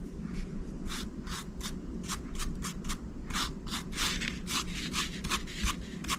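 Wide paintbrush dabbing and scrubbing paint onto a textured, rough-surfaced piece: a faint run of quick scratchy brush strokes, about three a second, starting a second or so in.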